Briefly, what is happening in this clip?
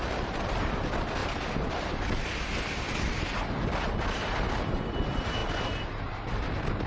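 Heavy wind rushing over the microphone on a motorcycle ridden at speed, with the bike's engine running underneath.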